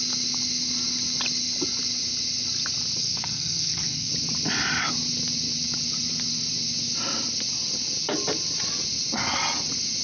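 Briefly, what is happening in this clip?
Steady, high-pitched hiss of a summer insect chorus, with occasional short crackles and clicks from the campfire.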